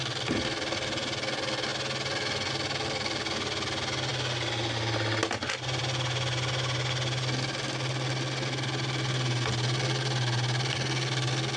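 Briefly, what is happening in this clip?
Small electric motor and plastic gear train of a 1980s Radio Shack Robotic Banker toy robot arm running steadily as the arm swings and lowers, a low hum that swells and eases a little. A few sharp clicks from the mechanism.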